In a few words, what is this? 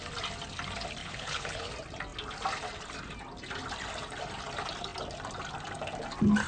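pouring water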